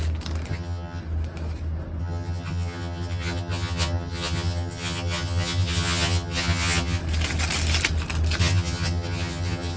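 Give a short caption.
A thin clear plastic bag being handled and crinkled by hand, with a constant run of irregular small crackles and rustles. A steady low hum sits underneath.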